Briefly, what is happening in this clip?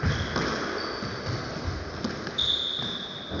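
Squash rally in an enclosed court: the ball cracks off rackets and walls again and again with an echo.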